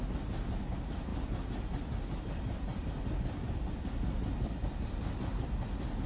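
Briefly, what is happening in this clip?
Covered wagons of a long cement goods train rolling steadily past on the track, steel wheels running on the rails with a continuous rolling noise.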